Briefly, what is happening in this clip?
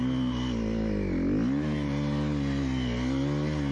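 Dirt bike engine being ridden hard, revving up and falling back over and over.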